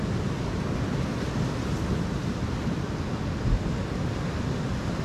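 Ocean surf washing against a rocky shore, a steady rushing noise, with wind buffeting the microphone and one brief low thump about three and a half seconds in.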